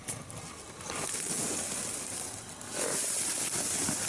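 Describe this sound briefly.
Handling noise: a few sharp knocks.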